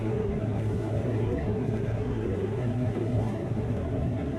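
LiAZ-4292.60 low-floor city bus heard from inside the passenger cabin while under way: a steady engine and drivetrain drone with road noise, and a steady whine running over it.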